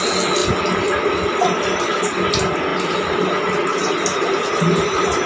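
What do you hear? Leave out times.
Tap water running into a bathroom sink basin, splashing as a child scoops it up to wash his face.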